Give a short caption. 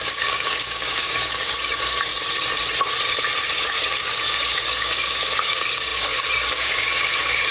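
Raw pork pieces sizzling as they fry in hot cooking oil in a pot, a steady hiss as more pieces go in.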